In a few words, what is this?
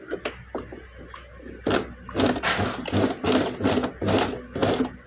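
sewing machine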